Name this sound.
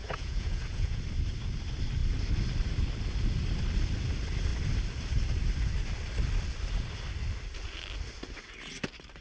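snow crunching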